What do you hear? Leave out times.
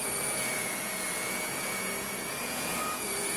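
Dyson upright vacuum cleaner running on thick carpet, a steady high motor whine that wavers slightly in pitch as the cleaner head is pushed back and forth.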